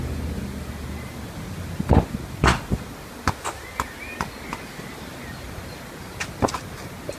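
A football kicked hard on grass with a sharp thud about one and a half seconds in. A second hit follows about half a second later, then several fainter knocks.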